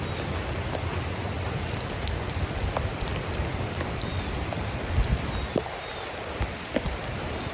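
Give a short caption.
Steady light rain hissing, with scattered single drops tapping close by.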